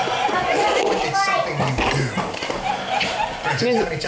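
Indistinct background voices with no clear words, with a sharp click about a second in.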